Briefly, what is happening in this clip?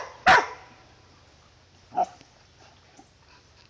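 Dogs play-fighting in shallow pond water: loud barks in quick bursts of two to four, with water splashing and sloshing between them.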